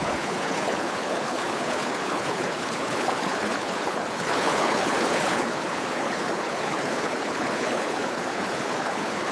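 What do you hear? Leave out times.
Shallow river riffle.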